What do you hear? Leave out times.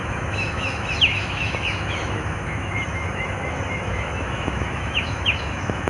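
Birds chirping over a steady outdoor background noise.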